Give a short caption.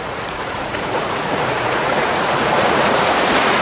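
Ocean surf.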